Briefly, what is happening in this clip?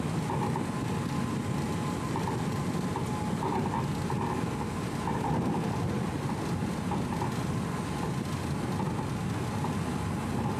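Cabin noise of an MRT Pink Line monorail train in motion.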